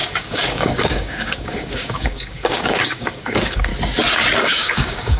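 Glossy magazine pages rustling and crinkling as they are handled and turned, with scattered short crackles and a longer rustle about three and a half seconds in.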